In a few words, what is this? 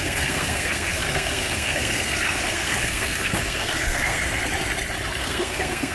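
running water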